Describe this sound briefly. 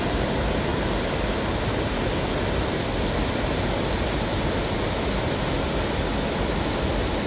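Water spilling over a long, low river weir, a steady loud rush of falling water.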